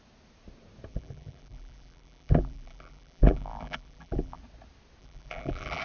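Handling noise on a shotgun-mounted camera's microphone: a few sharp knocks, the loudest two about a second apart near the middle, then a brief rustling scrape.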